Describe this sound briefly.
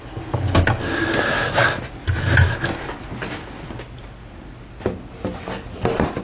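Handling noise at a sewing machine: fabric rustling and scattered clicks and taps as a stitched test piece is freed from under the presser foot and handled.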